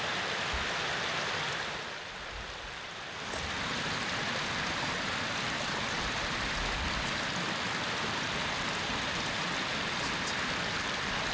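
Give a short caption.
Steady outdoor rushing noise, like flowing water or wind, with a few faint ticks and low thumps.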